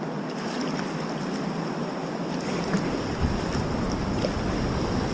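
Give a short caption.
Whitewater rushing and splashing around a kayak as it runs a river rapid, heard on a GoPro's microphone with wind noise. The rush builds and is loudest mid-way through the drop.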